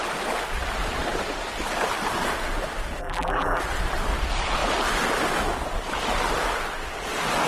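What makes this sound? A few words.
lake waves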